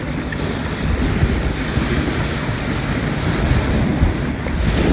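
Wind buffeting the microphone, a steady low noise that comes in gusts, over the soft wash of small waves on a rocky shore.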